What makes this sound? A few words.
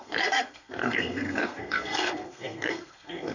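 cat, pigs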